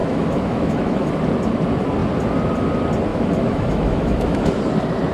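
Mountain stream water rushing over rocks, a steady wash of noise with a strong low end.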